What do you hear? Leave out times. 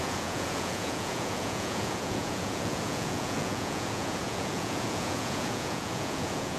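Ocean surf breaking and washing in over a rocky shore: a loud, steady rush of waves that swells a little now and then.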